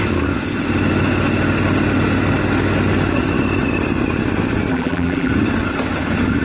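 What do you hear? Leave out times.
Triumph Scrambler 1200 XC's 1200 cc parallel-twin engine heard from the rider's seat, riding through city traffic. The revs rise and fall again and again as it pulls away and runs through the gears.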